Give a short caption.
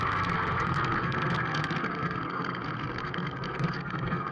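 Motorcycle engine running as the bike rides along rough village streets, loud with road and wind noise.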